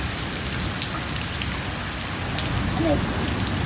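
Steady rain falling, an even hiss with scattered faint drop ticks.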